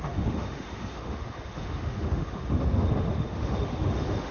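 Tram running past with a loud low rumble that dips and swells again about three seconds in, with wind buffeting the microphone.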